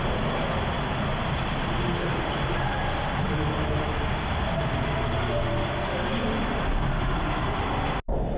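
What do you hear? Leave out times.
Steady rushing-water din of an indoor water park hall, with faint echoing voices mixed in.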